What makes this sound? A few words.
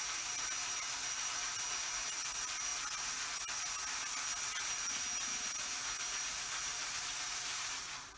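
hiss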